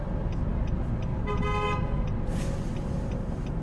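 A car horn sounds once, a short steady toot of about half a second about one and a half seconds in, over the low rumble of traffic and engine heard from inside a car.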